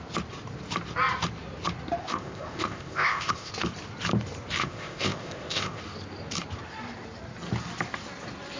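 Kitchen knife chopping red chillies on a thick round wooden chopping block, a sharp knock of the blade on the wood about twice a second; near the end the knife cuts limes. Faint voices underneath.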